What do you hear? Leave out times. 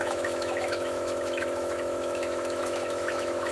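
Julabo ED immersion circulator running: its pump motor gives a steady, even hum while the circulated water splashes and trickles in the bath, with small scattered drips and bubbles.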